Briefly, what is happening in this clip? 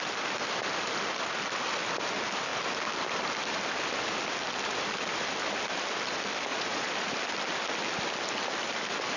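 Steady rain falling: a constant hiss with scattered sharper taps of single drops.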